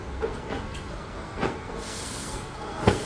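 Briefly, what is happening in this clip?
Passenger train of ICF coaches rolling slowly out of a station yard, its wheels giving irregular sharp clacks over rail joints and points above a steady rumble.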